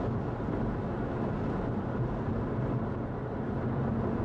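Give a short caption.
Steady road noise of a car cruising at highway speed: tyre roar on the pavement with a low engine hum, unbroken throughout.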